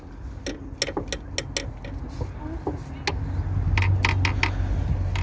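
Metal clicking and clinking of a socket wrench worked on the drive-belt tensioner to release the belt tension: two short runs of sharp clicks, about a second in and about four seconds in, over a low hum.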